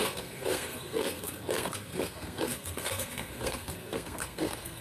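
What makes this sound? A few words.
chewing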